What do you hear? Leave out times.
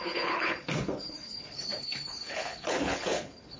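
Small birds chirping throughout, over intermittent handling sounds: plastic drum lids and metal pots clattering and scraping.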